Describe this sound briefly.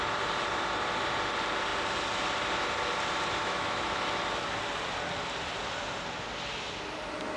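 Heavy construction machinery at work: the diesel engine and winches of a Liebherr HS 875 crawler crane working a diaphragm wall grab, a steady mechanical din with several whining tones.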